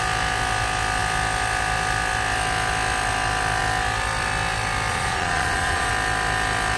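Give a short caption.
Small 12-volt portable air compressor running with a steady electric hum, pumping air through a jug of cigar smoke into the engine intake for a vacuum-leak smoke test.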